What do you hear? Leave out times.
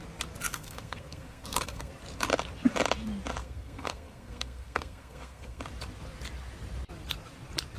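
Biting and chewing roasted crocodile meat.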